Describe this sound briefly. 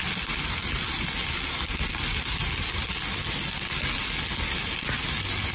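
Bibimbap sizzling in a hot stone pot (dolsot): a steady, faint hiss scattered with many small crackles and pops as the rice and toppings sear against the hot stone.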